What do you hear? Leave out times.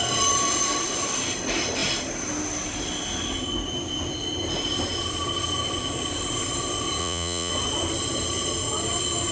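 Nankai Tenkū sightseeing train running, heard from its open-air observation deck, with the rumble of the running gear and wheels squealing.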